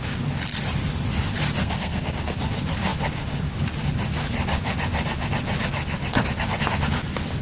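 A child scribbling on lined paper: faint, rapid scratchy strokes of the drawing tool across the sheets, with a sharp tap about half a second in, the loudest moment.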